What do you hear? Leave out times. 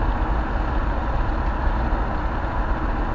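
Car driving steadily at open-road speed on a sealed country road, heard from inside the cabin: an even, unbroken mix of engine, tyre and wind noise.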